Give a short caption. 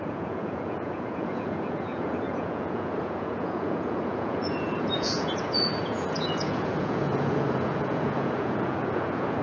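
Steady outdoor rumble that grows slightly louder.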